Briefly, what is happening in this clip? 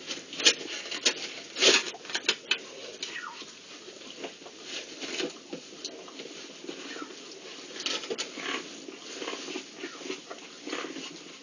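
Cheetah mother licking and grooming her newborn cubs while they shuffle and suckle.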